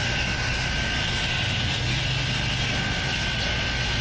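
Corded electric hair clippers buzzing steadily during a haircut.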